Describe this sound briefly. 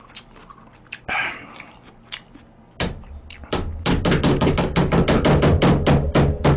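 Close-miked eating sounds: chewing and smacking mixed with small clicks as mussels are picked out of jjamppong by hand.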